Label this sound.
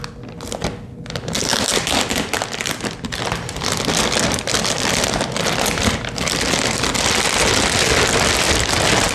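plastic bag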